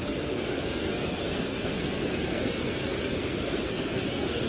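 Steady rushing of fast-flowing river water, a continuous even hiss with no distinct knocks or clicks.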